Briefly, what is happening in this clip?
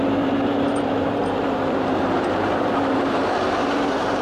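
Diesel engines of heavy construction machinery, a backhoe loader among them, running steadily, with the engine note changing pitch a few times.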